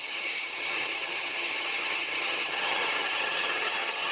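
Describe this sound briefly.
Granberg 12-volt chainsaw sharpener, its small electric motor spinning a grinding stone against the cutters of a chainsaw chain.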